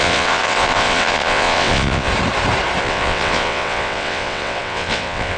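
ER2T DC electric multiple unit running away along the track, its wheels clattering on the rails, the running noise slowly fading as it recedes.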